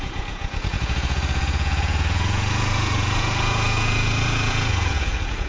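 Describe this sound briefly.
Kawasaki Ninja 300 parallel-twin engine heard from the rider's seat while riding.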